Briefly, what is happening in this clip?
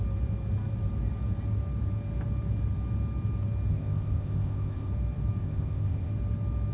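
Steady cabin noise of a jet airliner descending, a low rumble of engines and airflow heard from a window seat over the wing, with a thin steady whine on top.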